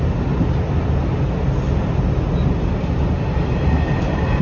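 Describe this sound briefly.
Hanshin 1000 series electric train with Mitsubishi IGBT-VVVF drive, running at speed and heard from inside the car: a steady rumble of wheels on rail and running gear.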